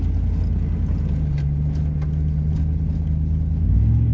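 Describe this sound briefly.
Car exhaust running through an 8-inch Cherry Bomb glasspack muffler, heard from inside the cabin while driving.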